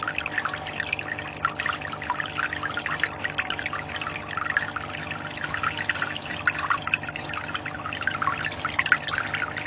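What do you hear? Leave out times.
Water trickling and splashing steadily into an aquarium, over a steady low hum.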